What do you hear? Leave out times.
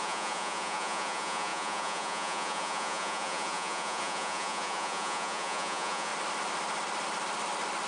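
Circular sawmill's power-unit engine idling steadily between cuts, the saw not under load.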